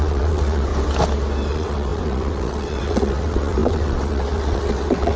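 Honeybees buzzing around an open hive in a steady faint hum, with a few light clicks and knocks from frames being worked, the sharpest about three and a half and four and a half seconds in.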